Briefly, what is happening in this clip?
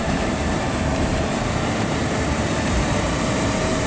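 John Deere X9 1100 combine harvesting corn.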